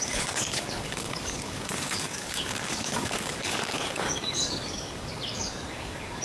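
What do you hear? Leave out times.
Small wild birds chirping and calling in many short, high notes, with scattered sharp clicks and rustles among them.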